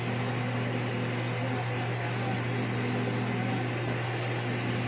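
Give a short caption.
Steady low hum over an even background hiss, unchanging throughout, with no distinct pencil strokes standing out.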